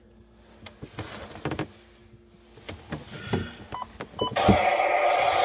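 Knocks and clicks from handling the under-sink plumbing, then a thump and water starting to rush steadily through the newly connected faucet supply lines once the supply is turned on.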